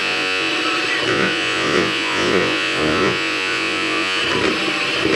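Electric hand mixer running steadily, its beaters whirring through thin, runny cake batter in a plastic bowl with an even motor whine.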